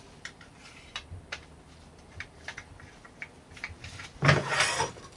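Light clicks and small knocks of a Husqvarna 357 chainsaw's parts being handled during teardown on a workbench, with a louder clatter about four seconds in.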